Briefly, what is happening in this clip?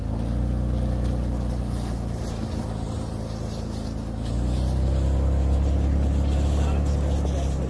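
Jeep engine running on a snowy off-road trail.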